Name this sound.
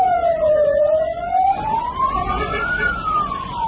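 siren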